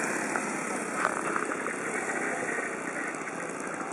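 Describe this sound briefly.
ASP .91 four-stroke glow engine of a radio-controlled P-47 Thunderbolt model running in flight as the plane passes and climbs.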